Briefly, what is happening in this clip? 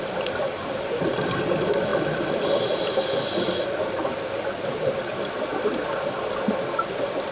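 Scuba regulator breathing heard underwater.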